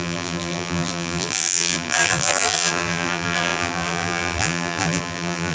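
A small steel hex key clattering down onto a hard surface about one and a half seconds in: a quick cluster of metallic clicks and rattles with a brief ring. A couple of faint clicks follow, over a low steady background hum.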